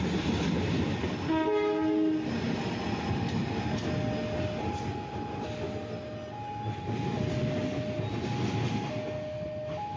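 CC 203 diesel-electric locomotive engine running as it passes, with one short blast of its horn a little under one and a half seconds in. From about two and a half seconds in, the level-crossing warning alarm sounds, alternating between a higher and a lower tone, each held a little under a second.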